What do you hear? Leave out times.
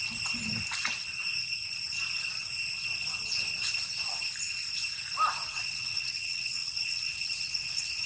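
A steady, high-pitched insect drone made of several constant tones.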